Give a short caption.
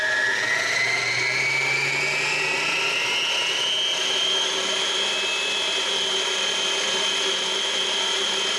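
Kenmore Elite Ovation stand mixer's motor starting up.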